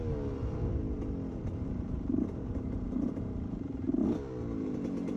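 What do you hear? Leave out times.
1990 Suzuki RM125's two-stroke single-cylinder engine under way, its pitch rising and falling again and again with the throttle and gear changes.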